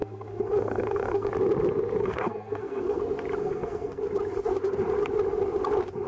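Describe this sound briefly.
Muffled underwater sound picked up by a submerged waterproof camera: dense water noise with many faint clicks.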